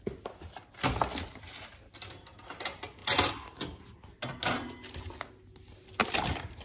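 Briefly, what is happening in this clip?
American guinea pig chewing fresh grass blades, quick faint crunching ticks close to the microphone.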